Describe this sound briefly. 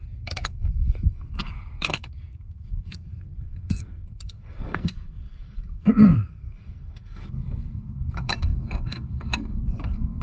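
Irregular metal clicks and clinks of a wrench working the nuts and bolts of a homemade brass-pipe pinch clamp, tightening it to squeeze off a poly pipe, over a steady low rumble.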